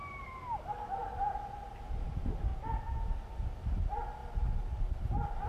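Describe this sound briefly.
Hunting hounds baying.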